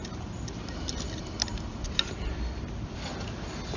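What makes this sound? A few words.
screw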